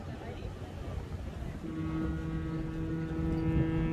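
Ship's horn sounding one long steady blast that starts about two seconds in, over a low rumble on the ferry's open deck.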